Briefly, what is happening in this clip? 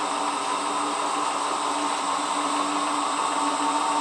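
Hotpoint Ultima WT960 washing machine on a fast spin, the drum and motor running with a steady whine.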